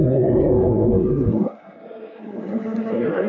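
Racing jet boat's engine running hard close by, a loud pitched engine note over a low rumble. It drops away abruptly about one and a half seconds in, then builds back up and runs loud again.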